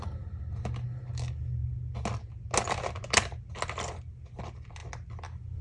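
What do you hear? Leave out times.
Small wooden craft shapes clicking and clattering in a clear plastic packet as they are sorted by hand, with crinkling plastic.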